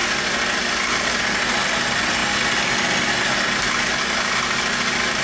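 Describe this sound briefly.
Food processor motor running steadily, blending olive oil, garlic, cumin and salt as the first stage of hummus.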